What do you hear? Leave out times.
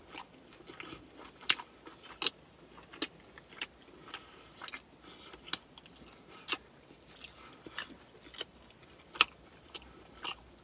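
Close-up crunching and chewing of crusty fried chicken wings.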